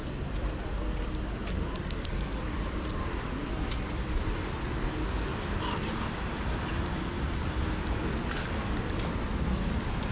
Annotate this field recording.
Dźwięki nagrano podczas pikniku zrealizowanego przez Instytut Kultury Miejskiej. Nagrania dokonano z wykorzystaniem mikrofonów kontaktowych.